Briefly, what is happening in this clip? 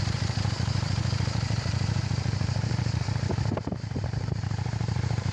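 KTM 790 Duke's parallel-twin engine idling steadily in neutral.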